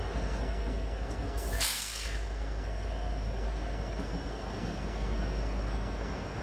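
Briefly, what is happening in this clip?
Canadian Pacific freight train rolling past under a steady rumble.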